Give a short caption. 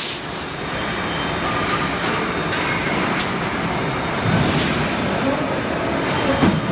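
Forging shop machinery running steadily.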